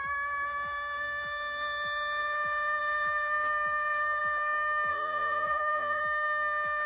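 Rooster holding one very long, unbroken crow at a steady pitch. Under it, a low thump repeats about three times a second.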